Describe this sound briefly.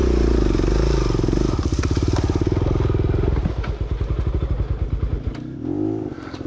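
Honda XR400 single-cylinder four-stroke dirt bike engine pulling hard at steady revs to carry momentum over an obstacle.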